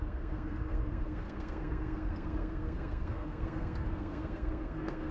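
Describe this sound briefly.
E-bike on the move.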